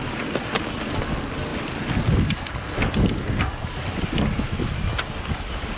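Mountain bike riding over a rough dirt road, heard from a handlebar-mounted camera: wind buffeting the microphone and a steady tyre rumble, with many short rattling clicks from the bike jolting over bumps.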